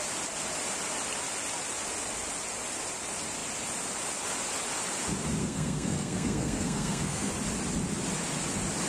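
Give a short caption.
Heavy storm rain pouring steadily onto corrugated tin roofs and a flooded street, a loud even hiss.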